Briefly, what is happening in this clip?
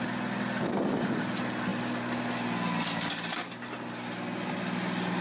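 Firewood-processing machinery running steadily on an engine.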